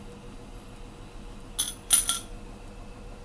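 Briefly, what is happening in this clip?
Ramune bottles clinking against the gas stove's grate and pot: a few sharp clinks with a short glassy ring.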